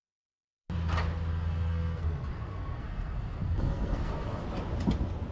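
Street traffic: a low vehicle rumble that starts abruptly about a second in, with a steady low hum over the first second and a half and a few scattered knocks.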